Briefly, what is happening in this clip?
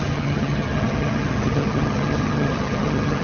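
A vehicle engine running steadily at idle, a low, even hum.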